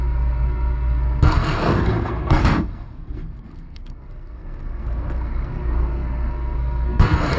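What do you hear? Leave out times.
Rocket launches from an M142 HIMARS heard from inside its cab.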